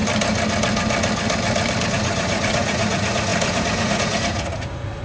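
American Beauty sewing machine stitching through two layers of heavy-grade leather, a rapid, even run of needle strokes at a steady speed that stops about four and a half seconds in. The machine does not slow or labour on the thick leather.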